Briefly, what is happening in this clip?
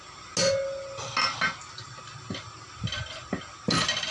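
Sharp metallic clinks and knocks of steel against a bench vise.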